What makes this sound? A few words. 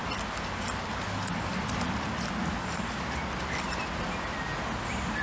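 knife drilling wood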